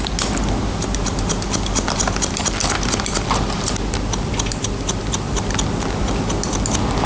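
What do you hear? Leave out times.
Barber's hair-cutting scissors snipping through damp hair in quick repeated short cuts, with a faint steady hum underneath.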